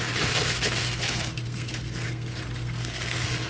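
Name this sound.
plastic bag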